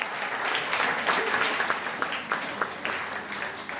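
Audience applauding, a dense spread of hand clapping that thins out toward the end.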